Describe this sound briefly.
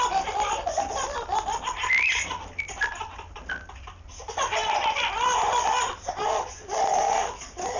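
Young child laughing in repeated high-pitched bursts.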